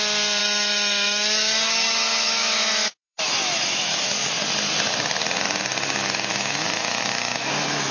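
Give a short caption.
Chainsaws running hard while cutting into wood, the engine pitch rising and dipping as they bite.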